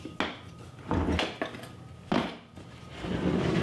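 Silverware clattering as it is packed into a wicker chest: three sharp metal clinks, the loudest about two seconds in, with rustling handling between them and a scraping shuffle near the end.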